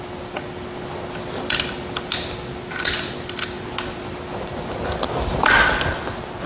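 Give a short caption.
Scattered small clicks and taps from hands working the short screws out of the bottom of a HIDfast decking tool's magazine.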